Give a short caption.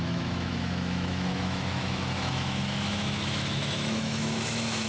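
Turbocharged diesel engine of a John Deere 6030 Limited Pro Stock pulling tractor at full throttle under load on the sled, with a high turbo whistle over a heavy engine note.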